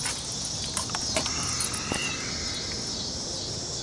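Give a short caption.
Steady high-pitched chirring of evening insects.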